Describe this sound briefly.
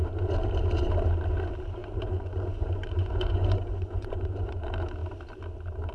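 Tiwal 3 inflatable sailing dinghy under way in gusty wind.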